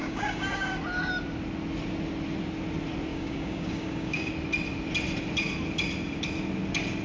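A rooster crows once near the start. From about halfway through, a regular metallic knocking, about two or three ringing strikes a second, comes in over a steady low hum.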